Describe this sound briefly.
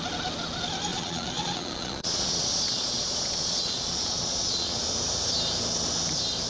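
Electric RC rock crawler's motor and gear drivetrain whining in short bursts as it climbs, with its tyres and chassis scraping and knocking against rock and wood.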